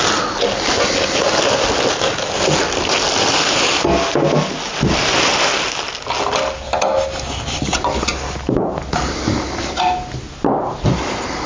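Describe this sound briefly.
Handling noise from a table saw's sheet-steel side panel and plastic dust outlet being unpacked and fitted together.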